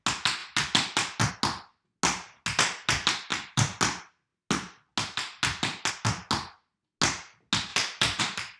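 Tap shoes striking a wooden floor in a fast tap-dance footwork combination: four runs of quick, sharp taps, each about two seconds long, with brief pauses between them.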